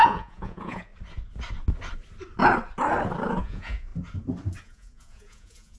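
Miniature Fox Terrier growling and barking in a play-fight with a hand, with a sharp loud burst at the start and a longer stretch of growling around three seconds in; it dies down after about five seconds.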